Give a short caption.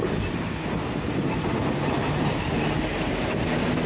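A rail vehicle running, heard as a steady rumble with a faint low hum.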